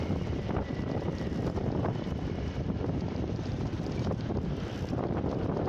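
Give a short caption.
Vehicle riding through city traffic: steady engine and road noise with some wind.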